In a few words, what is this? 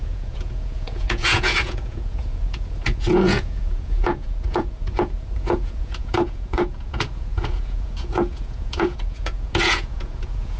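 knife chopping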